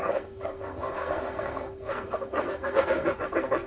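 Plastic squeeze bottle of acrylic paint being squeezed, paint and air sputtering from the nozzle in short, soft, irregular spurts.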